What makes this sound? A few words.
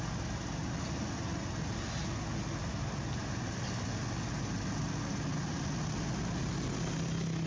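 road roller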